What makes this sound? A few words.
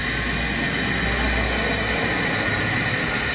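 hiss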